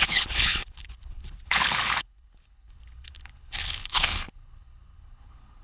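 Crisp crunching of bites into breaded fried chicken, in short bursts: a quick cluster at the start, one about one and a half seconds in, and two close crunches about three and a half seconds in.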